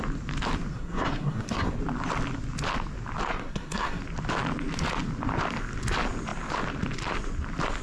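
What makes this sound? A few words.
footsteps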